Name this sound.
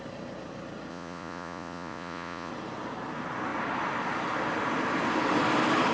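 vehicle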